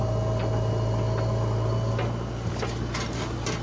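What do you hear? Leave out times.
Heavy diesel machinery engines running.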